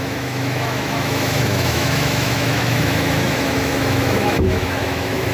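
Steady low mechanical hum with a constant pitch, broken once by a single dull thud about four and a half seconds in.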